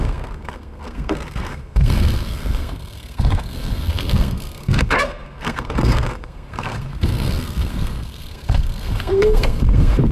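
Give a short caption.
BMX bikes rolling and landing on a plywood ramp: a low rumble of tyres on the boards broken by repeated knocks and thuds of wheels and frames hitting the wood.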